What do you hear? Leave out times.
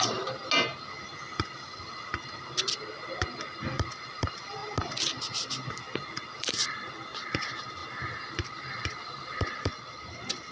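Slotted spatula stirring a tomato and spice masala frying in ghee in an aluminium pot, with irregular sharp taps and clicks of the spatula against the pot.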